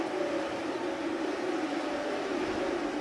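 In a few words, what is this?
engine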